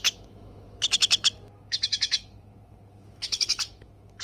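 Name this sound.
myna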